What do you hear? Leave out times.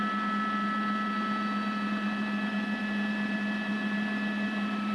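Steady helicopter cabin noise picked up on the news reporter's open microphone: an even drone with several constant high whining tones over a low hum.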